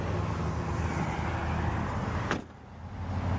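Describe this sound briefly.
2004 Cadillac Escalade's 6.0-litre Vortec V8 idling steadily.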